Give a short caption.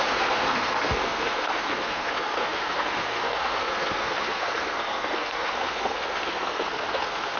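Steady running water, a stream-like rush with trickling.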